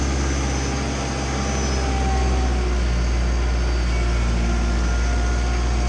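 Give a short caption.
Kubota L3940 tractor's diesel engine running under work as the front loader pushes and spreads sand, its speed rising and falling a few times.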